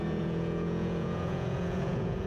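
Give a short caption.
KTM X-Bow GT4 race car's turbocharged four-cylinder engine heard from inside the cockpit, running hard at racing speed with its pitch rising and falling a little, over steady road and wind noise.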